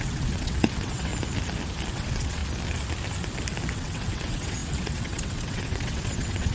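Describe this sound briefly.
Steady rain: a fine, even hiss of falling rain with scattered sharper drop ticks.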